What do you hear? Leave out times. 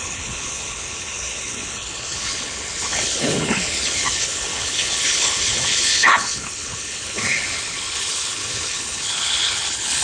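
A garden hose nozzle sprays water with a steady hiss, while a French bulldog lets out about five short, sharp barks as it snaps at the spray.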